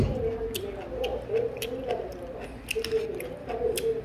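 Restaurant table sounds: a muffled, indistinct voice runs underneath, with a low knock at the start and scattered light clinks of tableware.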